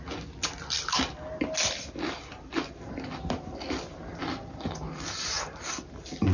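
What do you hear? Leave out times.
Close-up eating sounds: crisp papad crunched and chewed, in irregular sharp crunches.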